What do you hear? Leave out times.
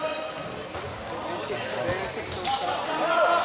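Indoor volleyball rally in a large gymnasium: players and onlookers calling out and talking over each other, with the ball being struck several times, all echoing in the hall.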